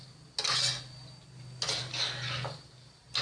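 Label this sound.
spatula in wok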